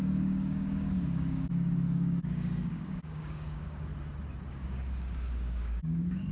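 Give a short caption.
Truck engine and road noise heard inside the cab while driving.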